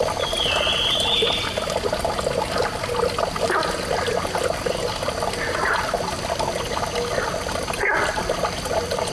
三角崙, 魚池鄉五城村, Nantou County - Flow and Frogs sound
Flow, Bird sounds, Frogs chirping, Firefly habitat area, Dogs barking
Zoom H2n MS+XY